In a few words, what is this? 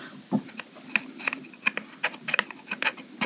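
clicks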